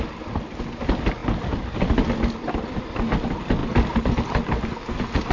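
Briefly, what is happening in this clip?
Riding noise from a mountain bike moving fast over a trail.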